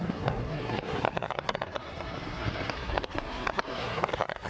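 Fireworks display: dense, irregular crackling and popping from bursting shells and crackling sparks, over a steady low rumble.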